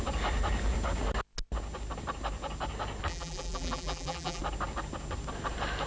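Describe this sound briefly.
Dog panting in a steady rhythm of short breaths.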